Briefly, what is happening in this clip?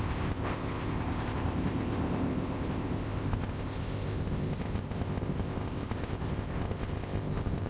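A field of Ford Crown Victoria stock cars with V8 engines racing on a dirt track.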